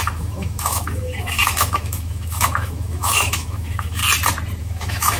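Kitchen knife chopping vegetables on a wooden cutting board: a slow, irregular run of faint crisp cuts, over a steady low hum.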